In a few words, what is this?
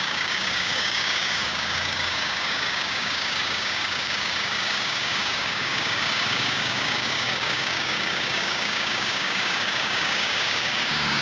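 traffic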